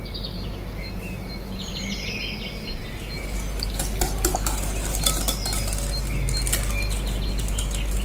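Wire whisk clinking against a glass mixing bowl while beating a thin batter, a quick run of light clinks in the middle.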